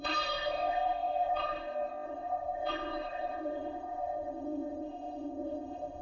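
Hand-swung church bells, rung manually: three clapper strikes about 1.3 seconds apart, each a little weaker, then no more strikes as the tone hums on and slowly fades. A sharp knock near the end.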